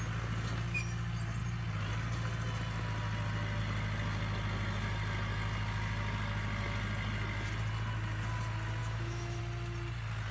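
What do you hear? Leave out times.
Diesel engine of a small crawler bulldozer running steadily as it pushes a blade of loose soil, an even deep drone that holds through the whole stretch.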